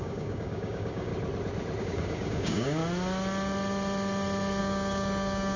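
Heavy 1-inch pneumatic impact wrench (Elephant IW04) running free: its whine falls and dies away at the start, leaving a low rumble. About two and a half seconds in, air hisses as the trigger is pulled again, and the whine rises quickly and holds a steady pitch.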